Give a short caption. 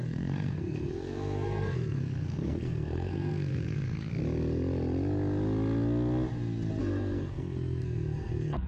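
Dirt bike engine under way on a trail, revving up and down as the throttle is worked and the gears change, with a long climb in revs that drops sharply at a shift.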